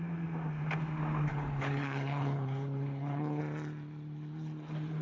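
Volkswagen Scirocco race car's engine running hard at high, steady revs on track, its note sinking slowly, with two short sharp cracks about one and two seconds in.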